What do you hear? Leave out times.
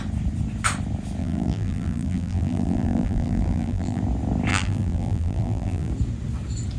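Kitten purring faintly and steadily while being petted, with five sharp clicks scattered through it.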